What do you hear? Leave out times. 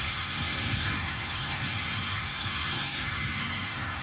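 Nova electric beard trimmer buzzing steadily as it cuts stubble along the jaw and neck.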